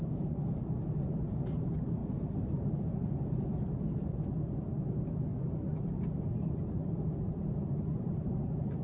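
Steady low cabin noise of an airliner in flight, engine and airflow humming evenly, with a few faint crinkles as packaged in-flight food is handled.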